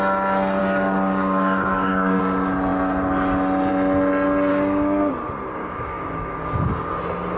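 ZDZ 180 two-stroke petrol engine of a large-scale Extra 260 aerobatic model plane running steadily at high throttle; a little over halfway through its pitch falls and it goes quieter, with a few soft knocks near the end.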